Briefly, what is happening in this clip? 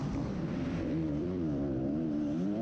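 Dirt bike engine heard from on the bike, revving up and dropping back over and over as the rider accelerates and shuts off around the track, with short gusts of wind noise between.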